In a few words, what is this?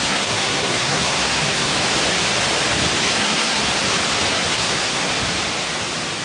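water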